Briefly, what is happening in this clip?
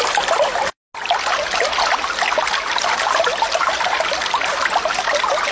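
Stream water running and babbling.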